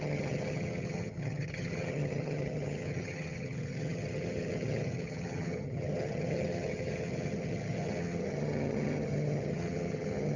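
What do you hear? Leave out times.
Demolition derby compact car's engine running through short upright open exhaust pipes, heard close by the pipes. It revs up and drops back over and over as the car is driven, with a few brief knocks along the way.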